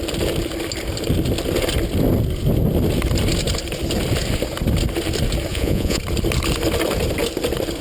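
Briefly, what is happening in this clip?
Pivot mountain bike descending rocky dirt singletrack: tyres rumbling over rocks and roots, with constant rattling and knocks from the bike.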